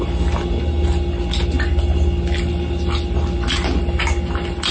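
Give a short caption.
Eating with gloved hands from a glass plate of rice and grilled lamb chops: irregular small clicks and taps against the plate, with chewing. A steady low hum runs underneath.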